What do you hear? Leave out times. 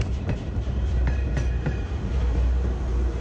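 Norfolk & Western 611 steam locomotive approaching and passing, growing steadily louder.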